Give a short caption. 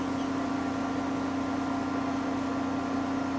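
A Connecticut DOT diesel locomotive and its commuter coaches roll to a stop beside the platform. The diesel engine runs with a loud, steady drone.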